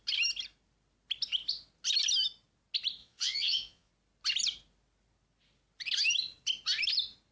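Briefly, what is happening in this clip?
Female European goldfinch in breeding condition calling, a sound used to bring males into breeding condition.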